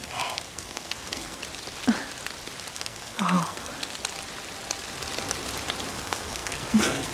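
Outdoor ambience with a steady patter and crackle like rain or dripping on leaves. A few short low sounds come about two, three and a half and seven seconds in.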